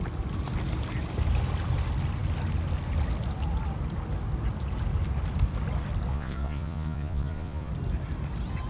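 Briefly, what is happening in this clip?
Wind rumbling steadily on the microphone, with a few faint, scattered bird calls.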